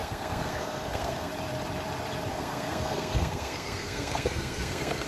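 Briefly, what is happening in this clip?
An engine running steadily.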